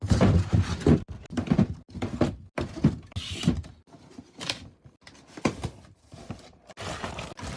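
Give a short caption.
Boxed plastic model kits being packed into a large cardboard shipping box: repeated knocks and thuds of the kit boxes against one another and the carton, with scraping and rustling as they slide into place.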